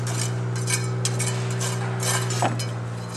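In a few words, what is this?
engine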